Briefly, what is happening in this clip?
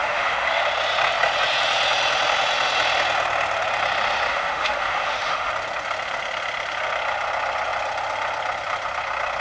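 MTZ-80 tractor's four-cylinder diesel engine running while its front loader carries and lifts a round hay bale.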